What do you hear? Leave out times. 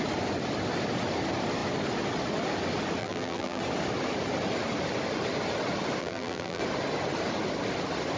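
Waterfall cascading down rock ledges: a steady, even rush of falling water.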